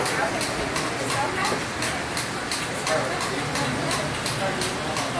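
Drum kit hi-hat ticking steadily, about four strokes a second, in a quiet stretch of a live band's set, under indistinct voices.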